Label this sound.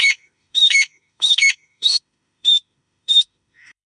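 francolin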